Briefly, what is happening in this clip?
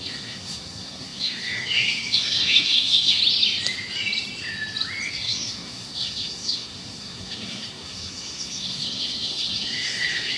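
Wild birds chirping in repeated bursts over a steady, high-pitched insect drone.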